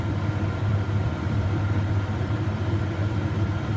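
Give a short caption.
A steady low hum.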